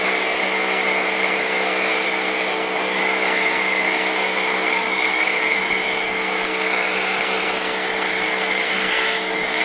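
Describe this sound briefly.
AR Blue Clean AR390ss electric pressure washer running steadily under load with a constant hum, while its gun and foam cannon hiss as they spray soapy foam onto an A/C condenser coil.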